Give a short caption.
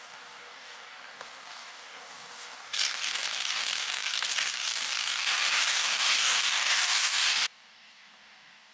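Spaghetti, ketchup sauce and pasta water sizzling in a hot frying pan.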